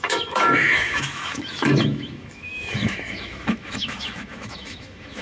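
A few sharp knocks and clinks from hands working a metal fitting under a truck; the loudest are about half a second and one and a half seconds in, with fainter taps after.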